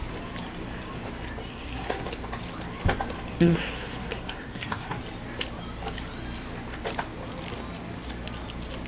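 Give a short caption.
A person eating close to the microphone, with soft wet chewing and mouth sounds broken by scattered sharp clicks and smacks.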